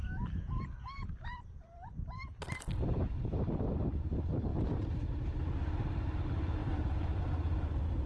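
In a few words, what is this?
motorcycle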